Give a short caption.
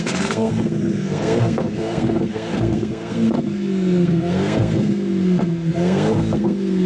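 A Mk1 SEAT Leon hatchback's engine is revved over and over through its single large exhaust tip.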